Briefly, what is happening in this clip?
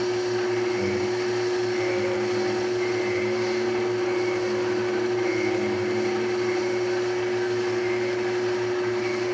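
Belt-driven horizontal cutting frame on a rose engine lathe, its small cutter spinning and cutting into soft wood. The motor gives a steady hum, and the cutting noise rises and falls at a regular beat as the work turns past the cutter.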